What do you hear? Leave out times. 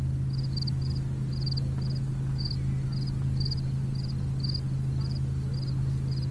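Outdoor evening ambience.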